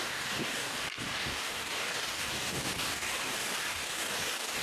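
Kayak paddles splashing and churning the water, with wind buffeting the microphone; a single sharp knock about a second in.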